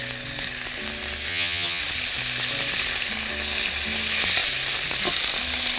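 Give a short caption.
Raw chicken strips sizzling as they fry in hot oil in a non-stick pan, stirred with a wooden spatula. The sizzle is steady.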